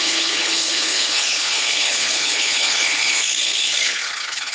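Electric sliding miter saw cutting a half-inch poplar board, a steady hiss of the blade in the wood. About three and a half seconds in the sound drops and a falling whine follows as the blade winds down.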